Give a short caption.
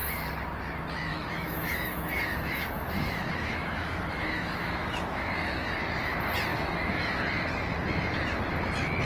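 ER2K electric multiple unit rolling away along the track, its running noise fading.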